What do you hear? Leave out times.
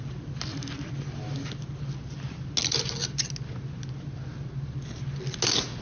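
Kitchen scissors cutting red thread and being handled on a stone countertop: two short sharp noises.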